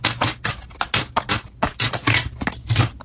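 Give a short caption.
Plastic LEGO bricks and plates being pulled apart by hand and dropped onto a tabletop pile of loose pieces, a steady run of small clicks and clatter.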